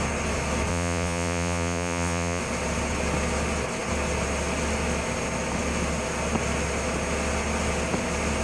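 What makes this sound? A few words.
car engine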